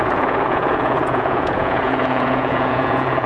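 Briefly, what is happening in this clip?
Strong wind buffeting the camera's microphone, a loud, steady rushing noise.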